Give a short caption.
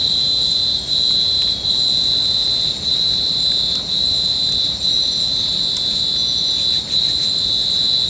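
Night-time forest insect chorus.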